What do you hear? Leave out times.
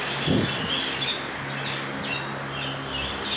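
A flock of budgerigars chirping and chattering continuously over a steady low hum.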